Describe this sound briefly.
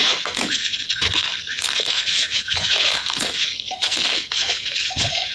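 Dry cement chunks crumbled between the hands, powder and grit pouring into a basin with a steady hiss and many sharp crackles and snaps as pieces break apart.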